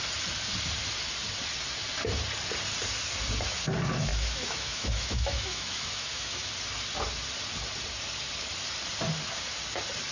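Lamb chops sizzling in a hot frying pan, a steady hiss, with a few short knocks and clatters against the pan, the loudest about three and a half seconds in.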